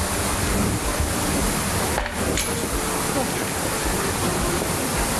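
Steady hiss of a water mister spraying a fine mist along a batting cage's frame, with a sharp knock about one and a half seconds in.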